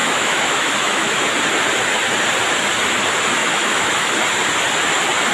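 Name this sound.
engine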